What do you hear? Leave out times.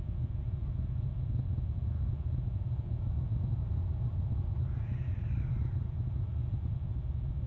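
A steady low rumble throughout, with short bird calls over it.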